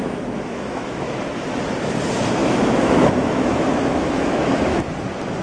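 Blizzard wind blowing in gusts and buffeting the microphone, a steady rushing noise that swells to its strongest about three seconds in and drops back suddenly near five seconds.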